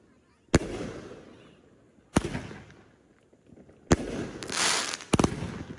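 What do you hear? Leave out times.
Consumer fireworks cake (repeater) set off on the pavement, firing shot after shot.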